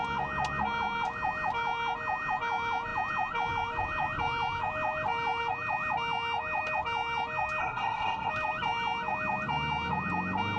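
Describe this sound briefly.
Ambulance siren from the ambulance itself, with the engine running underneath. A fast warbling yelp runs for most of the time.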